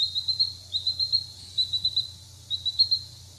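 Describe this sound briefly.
Three-day-old silkie-cross chick peeping.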